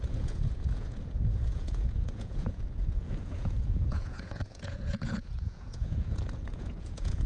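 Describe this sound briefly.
Wind buffeting the microphone, with scattered crackling and rustling throughout.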